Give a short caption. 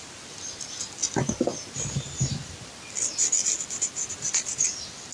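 Small carving knife cutting and scraping through watermelon rind in faint scratchy strokes.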